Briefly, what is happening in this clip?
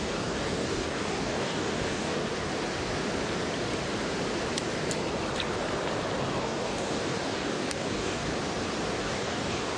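Steady rushing of fast river water, a loud even roar with no change in level throughout.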